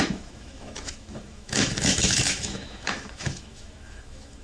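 A deck of playing cards being shuffled by hand: scattered sharp card clicks, with a quick rattling run of them about two seconds in.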